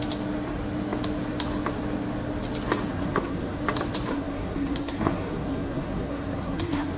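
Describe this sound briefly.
Computer keyboard keystrokes and mouse clicks, sparse and irregular, over a steady low hum.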